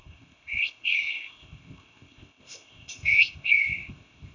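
A person whistling to call a dog: three two-part whistles, each a quick rising note followed by a falling one, with faint low rustling underneath.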